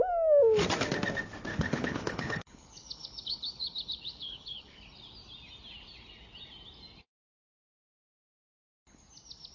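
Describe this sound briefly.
A string of animal sounds.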